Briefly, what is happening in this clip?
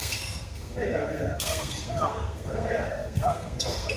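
Badminton rackets striking a shuttlecock during rallies.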